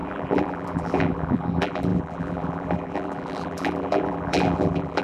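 A string of about a dozen sharp, irregular knocks and taps over a steady outdoor rush of noise.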